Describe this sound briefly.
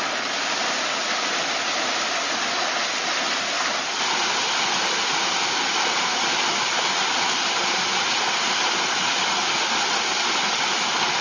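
Small waterfall pouring down a stone wall into a koi pond: a continuous rushing splash. Its tone shifts slightly a few times.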